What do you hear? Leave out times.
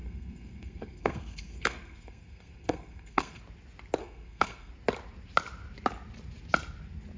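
Pickleball rally.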